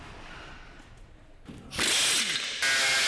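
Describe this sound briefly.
Metabo angle grinder cutting into the steel shell of a removed exhaust filter canister.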